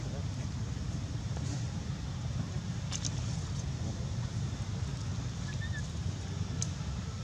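A steady low rumble runs throughout, with a couple of sharp short clicks, one midway and one near the end.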